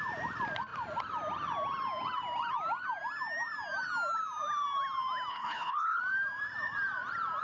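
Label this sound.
siren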